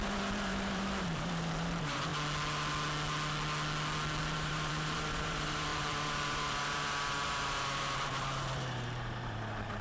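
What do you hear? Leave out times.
Motorcycle engine heard from on board at speed over steady wind rush.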